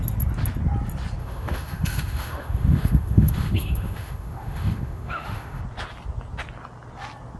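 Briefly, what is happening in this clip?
Footsteps on a dirt path as a small dog is walked on a leash.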